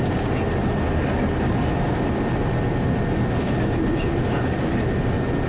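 Cummins ISC inline-six diesel and Allison automatic transmission of a 2002 Blue Bird 40-foot transit bus, heard from inside the bus while it drives: a steady, even engine drone with a few light rattles.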